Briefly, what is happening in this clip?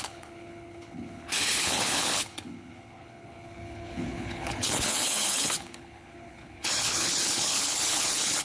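Air impact driver running cylinder head bolts down in short, controlled bursts through a 10 mm Allen socket. First come several quick blips.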